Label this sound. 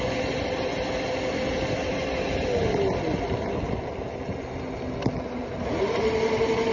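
dirt bike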